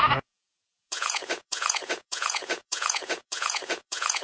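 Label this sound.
goat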